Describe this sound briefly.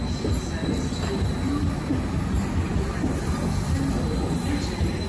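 Transport for Wales multiple-unit passenger train running through the station on the main line, growing louder as it approaches and passes.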